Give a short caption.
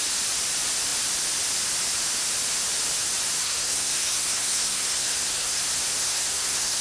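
Nuri (KSLV-II) third-stage 7-tonne-thrust liquid rocket engine, burning kerosene and liquid oxygen, firing at steady state on a test stand during a long-duration hot-fire test. It makes a loud, constant hiss of exhaust noise, strongest in the high range, with no change in pitch or level.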